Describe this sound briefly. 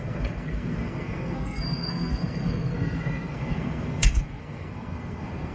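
City street traffic heard from high up.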